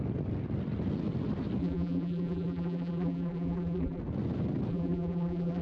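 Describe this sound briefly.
Steady rush of wind and road noise from a car driving at speed.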